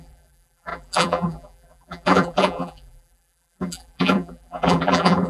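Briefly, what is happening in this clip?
Metal hand tools clinking and clattering in about five short bursts, as an adjustable wrench is picked up from a pile of tools on concrete and set on the flare nut at an air conditioner's outdoor-unit service valve.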